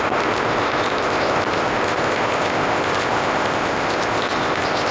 Malmedy, Belgique - Cars, rain and birds
Light rain under an umbrella.
Tech Note : Sony PCM-D100 internal microphones, wide position.
Wallonie, België / Belgique / Belgien, January 2022